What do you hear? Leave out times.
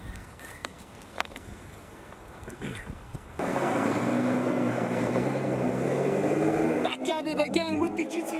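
A car engine running under way.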